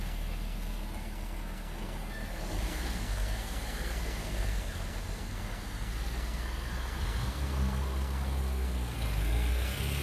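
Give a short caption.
Street traffic on a wet road.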